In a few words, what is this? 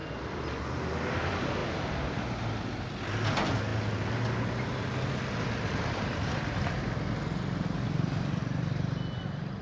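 road traffic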